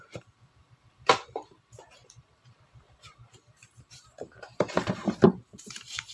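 Unboxing handling of a cardboard smartphone box: a sharp tap about a second in, then, near the end, about a second of crinkling and rustling as the phone in its plastic sleeve is lifted out.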